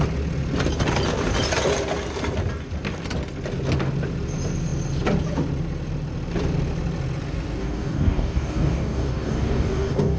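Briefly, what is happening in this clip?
Autocar WX64 Heil Rapid Rail side-loader garbage truck heard from inside its hopper.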